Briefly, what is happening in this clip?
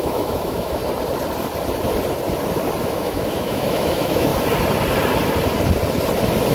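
Steady rushing of wind and surf.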